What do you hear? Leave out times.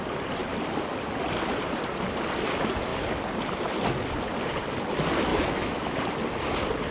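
Fast, high river current rushing around a wader standing in it, a river swollen and muddy with snowmelt.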